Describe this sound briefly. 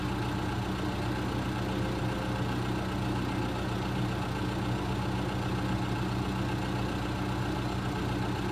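Farm vehicle's engine idling steadily, an even low hum that does not change.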